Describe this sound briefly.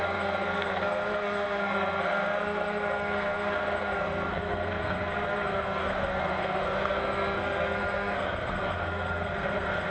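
Motor and propellers of a small remote-controlled FPV aircraft, heard close up from the onboard camera: a steady hum of several even tones that waver a little in pitch, with wind rumble on the microphone.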